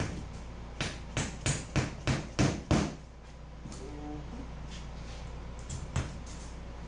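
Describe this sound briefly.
Mallet blows tapping a foam-board gunwale strip down onto a foam kayak hull.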